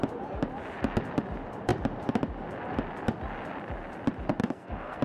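Fireworks display going off: a rapid, irregular string of sharp bangs and crackles, several a second, over a steady background hiss.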